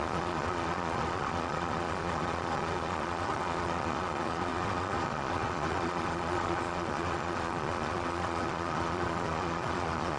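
Manual lathe running steadily under power through a threading pass, the single-point tool cutting a thread on a turned metal cap.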